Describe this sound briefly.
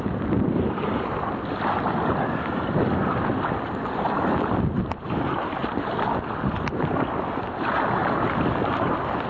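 Gale-force wind buffeting the microphone, surging and easing in irregular gusts, mixed with sea water splashing around a sea kayak in rough, heavy swell.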